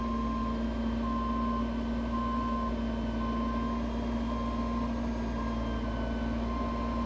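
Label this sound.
truck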